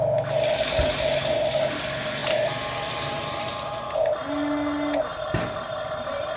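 Small electric motors of a Huina remote-control toy excavator whining steadily as its boom and arm move, with a few sharp clicks and a brief lower-pitched motor tone about four and a half seconds in.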